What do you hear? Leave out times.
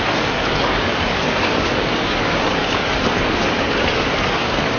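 Rain falling steadily, an even hiss with scattered sharper ticks of single drops.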